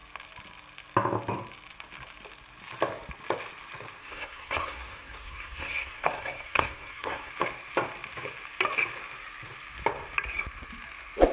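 A metal spatula scrapes and stirs rice around an aluminium pot in a dozen or more strokes, roughly one to two a second, with the loudest scrape just before the end. Under it is a steady sizzle of the rice frying in ghee.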